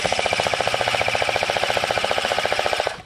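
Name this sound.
airsoft gun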